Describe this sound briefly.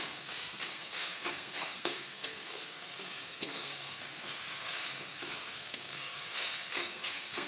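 Grated carrot, beetroot and peas sizzling as they are lightly sautéed in hot oil in a pan, stirred with a metal spatula. Scattered clicks and scrapes of the spatula on the pan sound over the steady hiss.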